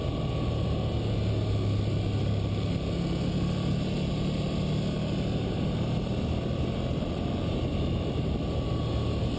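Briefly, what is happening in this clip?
2012 Ducati Monster 1100 EVO's air-cooled L-twin engine running under way, its note rising and falling with the throttle through the bends, mixed with steady wind rush across the microphone.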